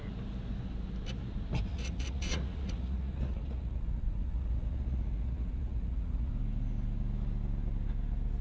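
1988 Chevrolet Suburban's engine idling steadily with a low rumble. A quick run of sharp clicks comes about one and a half to two and a half seconds in.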